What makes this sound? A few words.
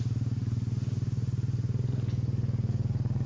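engine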